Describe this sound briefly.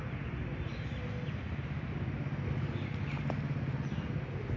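Outdoor background noise: a steady low rumble with a few faint, short high chirps.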